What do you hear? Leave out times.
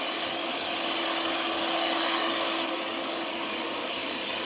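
Twin jet engines of an Oman Air Boeing 787 Dreamliner running as it taxis past: a steady engine hum with one held note, growing louder as the aircraft draws near.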